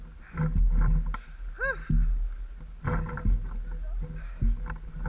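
Footsteps and gear rubbing from a player on the move over a pine-needle forest floor, heard through a head-mounted camera as a run of uneven low thuds and knocks with a few sharp clicks. A short pitched sound rises and falls about two seconds in.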